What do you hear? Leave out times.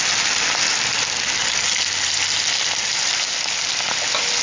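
Masala-coated prawns deep-frying in hot oil in a kadai: a steady, dense sizzle of bubbling oil.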